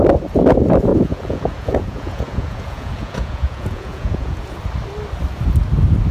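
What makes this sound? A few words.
wind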